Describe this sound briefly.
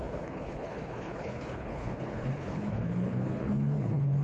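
Steady rumble of a train and street traffic around a railway viaduct.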